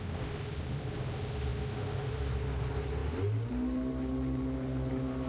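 The two-cylinder engine of an Ultranautics JetStar 1250 jet boat running under way, first under a rushing noise of wind and water. About three seconds in, the engine's pitch rises briefly and then holds a steady drone.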